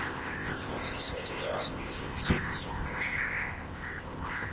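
Crows cawing several times, with small birds giving quick high chirps in the first half, over a steady outdoor background hum.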